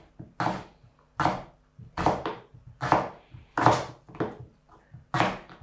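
Kitchen knife slicing raw red potatoes into wedges on a wooden cutting board: each cut ends in a knock of the blade on the board, repeated about nine times at roughly one cut every three-quarters of a second.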